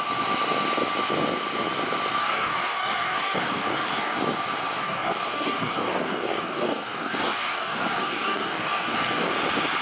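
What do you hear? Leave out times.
Jet airliner engines.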